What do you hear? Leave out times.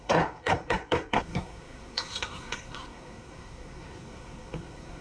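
A metal spoon clinking against a small glass bowl while stirring sauce.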